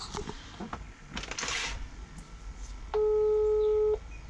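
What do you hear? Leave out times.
Mobile phone ringback tone coming faintly from the handset while a call connects.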